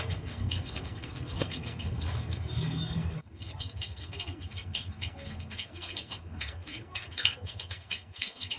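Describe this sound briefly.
Irregular small clicks and taps of hands working in a bowl and plate, dipping and coating peeled boiled quail eggs in spice batter, over a steady low background.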